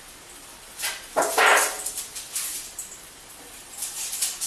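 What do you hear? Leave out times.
Milwaukee bandsaw's lower wheel and motor being worked by hand, giving light metal clicks and knocks; the motor is hanging up and will not turn freely.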